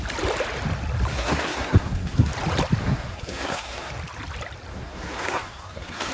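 Small lake waves lapping and splashing in the shallows, with wind buffeting the microphone as a low rumble. Several sharper splashes come about one and a half to two and a half seconds in.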